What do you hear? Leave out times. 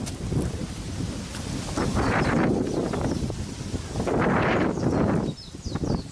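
Footsteps on dry leaves and grass while walking over a mound.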